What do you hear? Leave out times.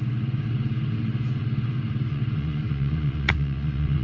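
A steady machine hum, like a small motor or fan running, even in level throughout.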